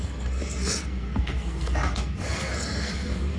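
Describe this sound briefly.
A person sniffing and breathing noisily through the nose, a runny nose after sneezing powder, with a few faint clicks.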